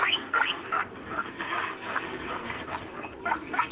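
A small animal squeaking: short, high, rising squeaks repeated about three times a second over a steady rustling hiss.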